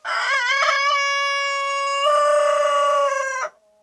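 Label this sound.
rooster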